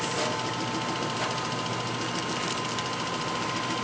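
Steady motor hum from chocolate-making machinery, with a thin high whine over it that stops near the end.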